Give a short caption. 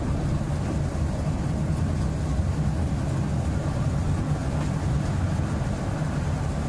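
Miniature ride-on train running along its narrow-gauge track: a steady, loud low rumble.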